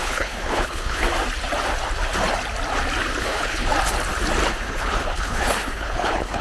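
Small waves lapping and washing steadily along a sandy shoreline.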